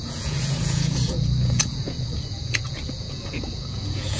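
Crickets chirring in a steady high drone, with two sharp smacking clicks from chewing a mouthful of roast chicken.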